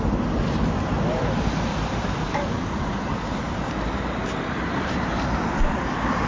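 Steady outdoor rumble with faint distant voices, and one short knock about five and a half seconds in.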